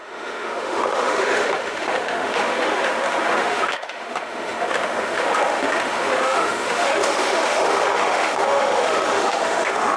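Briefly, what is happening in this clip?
Skateboard wheels rolling over a concrete skatepark surface, with a few sharp clacks of the board spaced through it.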